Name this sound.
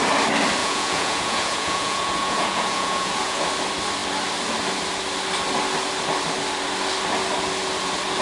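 train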